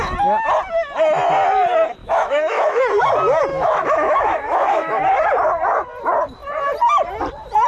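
A team of husky sled dogs howling, yipping and barking all at once in a dense, overlapping chorus: the excited din of sled dogs hitched up in harness and eager to run.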